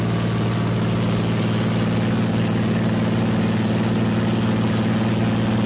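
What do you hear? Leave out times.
Loud, steady engine drone.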